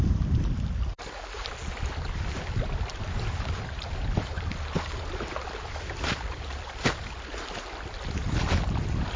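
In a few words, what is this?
footsteps in snow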